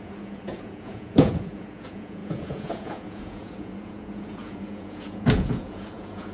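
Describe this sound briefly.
Cardboard boxes of packaged snacks being handled and set down.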